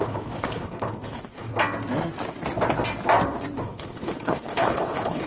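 Charcoal briquettes and the metal grill clinking and scraping as fresh coals are added to and spread in a charcoal grill, in a series of irregular sharp clinks.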